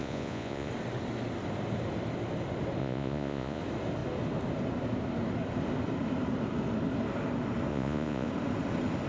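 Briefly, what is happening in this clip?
Jet engines of a taxiing twin-engine airliner running at low thrust.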